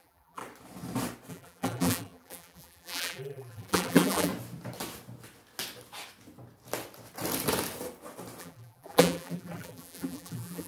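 A blade slitting the packing tape on the end of a cardboard shipping box, with irregular scraping, tearing and rustling of the tape and cardboard.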